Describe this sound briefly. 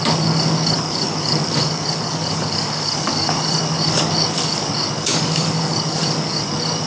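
Crickets chirping steadily in a faint night chorus, with a low steady hum underneath and a few faint clicks.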